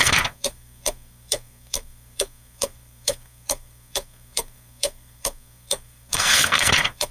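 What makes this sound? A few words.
clock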